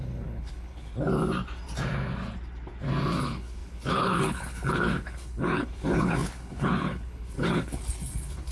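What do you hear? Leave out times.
Seven-week-old puppies growling in play as they wrestle.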